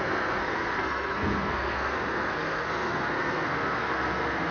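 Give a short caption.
Steady, loud rushing background noise at an even level, with no distinct events in it.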